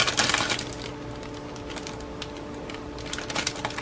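Plastic model-kit parts trees handled in their clear plastic bags, crinkling and clicking: a quick run of crinkles and clicks at the start, then sparse faint clicks.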